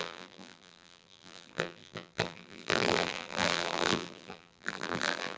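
Kitchen knife cutting through packing tape and cardboard on a shipping box: a few short sharp scrapes, then a longer rasping stretch about three seconds in. The knife is poorly suited to the job, and the cutting is slow and awkward.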